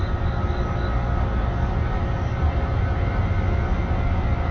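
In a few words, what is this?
ambient noise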